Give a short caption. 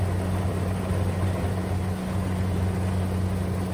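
Kubota DC-70 Plus rice combine harvester's diesel engine running steadily as it cuts standing rice, a constant low drone.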